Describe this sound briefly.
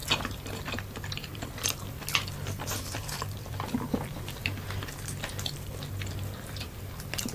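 Close-miked eating sounds: wet chewing and lip-smacking, heard as many small clicks.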